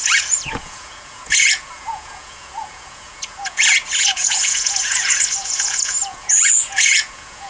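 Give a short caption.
Male red-headed weaver singing to call a female to his nest: two long, high, buzzy phrases with a few short, loud squeaky notes between and after them.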